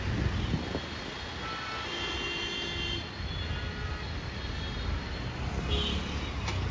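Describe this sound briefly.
Busy city road traffic: motorbikes, auto-rickshaws and cars running past.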